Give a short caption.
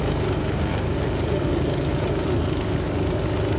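Small engine mounted on the stern of a wooden lake boat, running steadily at an even speed and pushing the boat along.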